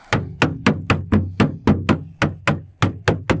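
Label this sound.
mallet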